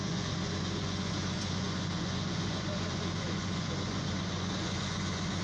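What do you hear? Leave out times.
Crane truck's engine running at a steady speed, driving the hydraulics of the loader crane that is lifting the machine.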